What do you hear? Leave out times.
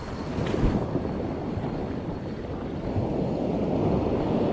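Surf washing in and foaming around the shallows, with wind on the microphone.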